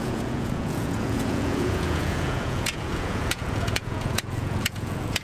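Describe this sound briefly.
Knife chopping a ripe papaya into chunks over a stainless steel tray.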